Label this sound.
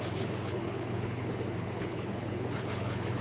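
cabinet scraper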